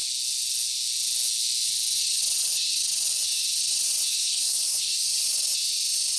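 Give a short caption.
Dense chorus of insects such as cicadas or crickets: a loud, steady, high-pitched hissing buzz with a fine rapid pulse.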